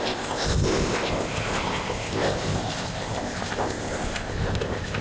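Wind on the microphone and river water moving around a wading angler, with a single low thump about a second in and a steady low hum from then on.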